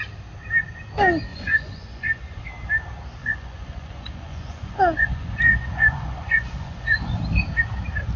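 A bird calling a short repeated note at the same pitch, about two a second, with two falling calls about a second in and again about five seconds in.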